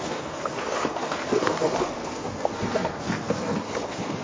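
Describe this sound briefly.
Choppy water lapping and splashing irregularly against the plastic hull of a sit-on-top kayak as it moves, with wind buffeting the microphone.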